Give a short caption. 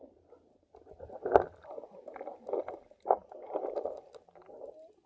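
Water gurgling and rumbling as heard underwater, coming in irregular muffled bursts, with a few sharp knocks.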